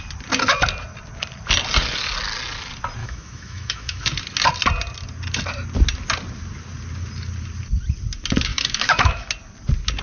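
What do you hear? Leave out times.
24-inch Echo trials bike being hopped on its rear wheel: irregular clicks, rattles and knocks of the bike's drivetrain and hardware with each hop and landing.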